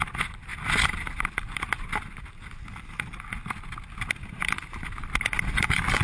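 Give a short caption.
Mountain bike rolling fast down a rough dirt and stone singletrack: tyres crunching over the ground, with frequent sharp knocks and rattles from the bike over bumps.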